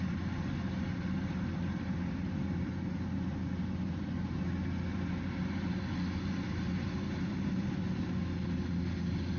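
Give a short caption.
Kubota DC-105X combine harvester's diesel engine running with a steady low drone.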